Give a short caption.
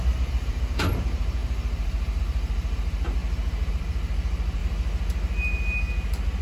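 A pickup truck's engine starts and runs steadily.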